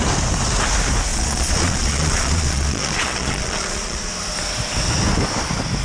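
Wind buffeting the microphone of a camera moving downhill at skiing speed, over a steady hiss of skis sliding on snow. The buffeting eases for a moment around the middle, then picks up again.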